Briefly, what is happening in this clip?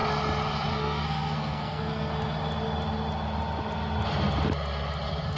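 Backhoe loader's diesel engine running steadily.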